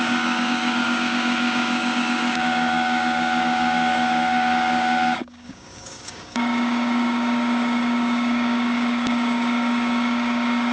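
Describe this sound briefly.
Eastwood mini lathe running.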